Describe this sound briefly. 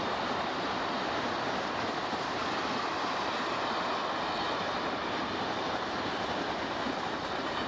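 Container freight train led by an 86 class electric locomotive passing close by.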